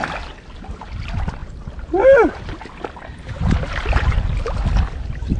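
Wind rumbling on the microphone and water sloshing in the shallows as a giant trevally is handled and lowered back in for release. A short whoop that wavers in pitch comes about two seconds in.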